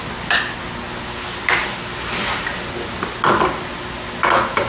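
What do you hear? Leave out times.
Small plastic lab items being handled: a plastic sample container and a syringe clicking and knocking, about seven separate sharp clicks with uneven gaps.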